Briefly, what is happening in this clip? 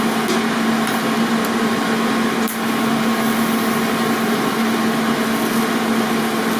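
TIG welding arc on aluminium, buzzing steadily with a few brief dips.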